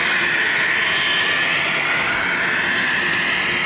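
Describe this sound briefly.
Model train running past close by.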